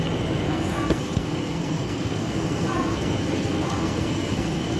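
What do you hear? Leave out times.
Hyundai Rotem R-Train electric multiple unit pulling away from a station platform: a steady rumble as the train starts off and gathers speed.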